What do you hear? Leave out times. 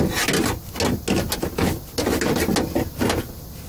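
Car window regulator and motor assembly clanking and scraping against the sheet-metal inside of a Suzuki Forenza door as it is worked out through the access slot.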